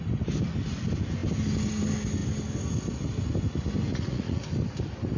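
A speaker on a Konzert AV-638B+ mixing amplifier gives only rapid, irregular low popping and crackling instead of audio. The amplifier is powered on but putting out no sound.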